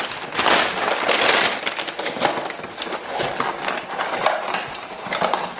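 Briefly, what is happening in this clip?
McDonald's paper and cardboard food packaging rustling and crinkling as it is handled and opened, with many small crackles and clicks.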